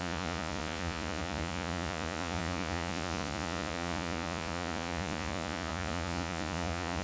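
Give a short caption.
Shallow rapids on a small stream, water rushing over rocks in a steady, unbroken rush.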